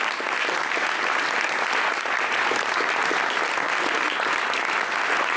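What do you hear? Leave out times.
An audience applauding steadily with many hands clapping, greeting the announced prize winner.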